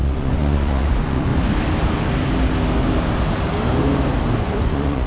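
Wind buffeting the microphone over the steady wash of surf, with a few faint voices in the background.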